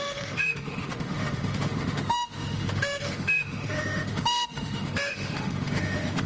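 A steam traction engine running with a steady low rumble, under a string of short tooting notes that change in pitch and repeat over and over.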